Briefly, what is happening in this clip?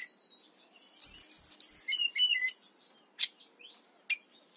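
Oriental magpie-robin (kacer) singing: short phrases of clear whistles and sharp chirped notes, some phrases repeated.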